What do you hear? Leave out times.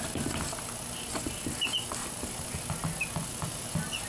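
Baby chicks moving on a rug beside a person's hand: light, irregular tapping and pattering, with a few faint short peeps.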